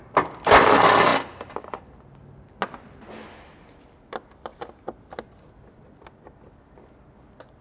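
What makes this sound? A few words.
impact wrench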